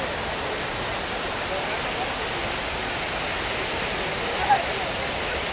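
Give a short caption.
Fountain water falling down a wall into its stone basin, a steady splashing rush.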